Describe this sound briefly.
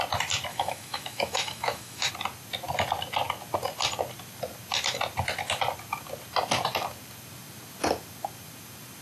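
Typing on a computer keyboard.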